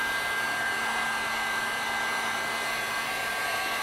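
Heat gun blowing hot air steadily to dry alcohol off a washed graphics card's circuit board. A steady whine rides over the rush of air.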